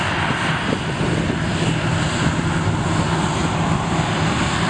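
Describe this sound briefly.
Jet engines of a taxiing Boeing 737 airliner running at low taxi thrust close by: a steady, loud rushing noise with a low drone underneath.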